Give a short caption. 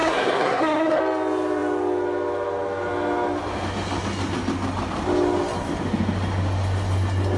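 ACE commuter train passing at speed.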